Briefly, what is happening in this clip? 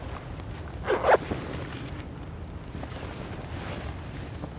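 Small leaf-and-twig fire crackling faintly with scattered light ticks.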